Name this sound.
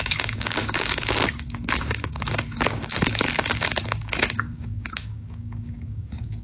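plastic wrapper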